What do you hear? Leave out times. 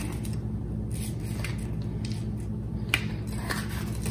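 Chef's knife slicing a green bell pepper on a plastic cutting mat: soft scattered cuts, with a few short clicks of the blade meeting the mat.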